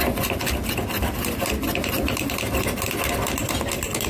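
Metal spoon beating coffee powder, sugar and a little water in a ceramic mug, clicking and scraping against the cup in a fast, even rhythm. This is the hand-whipping stage that turns the mixture fluffy.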